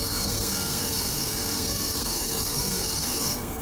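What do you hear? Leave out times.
Ultrasonic bath running, its transducers driving the water tank.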